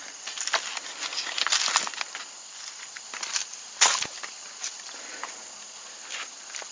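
Footsteps crunching over loose rocks, gravel and dry leaf litter on a slope, as irregular crunches and clicks with one louder one about four seconds in, over a steady high hiss.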